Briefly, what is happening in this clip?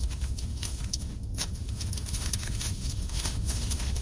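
Steady low rumble of a car heard from inside the cabin as it idles and creeps forward in slow traffic, with irregular light ticks and taps over it.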